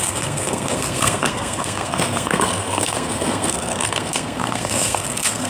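A parcel's packaging being handled and opened: irregular crinkling and rustling with many small clicks and crackles.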